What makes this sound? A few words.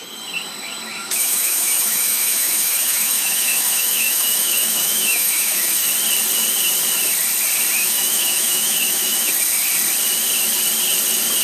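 mist coolant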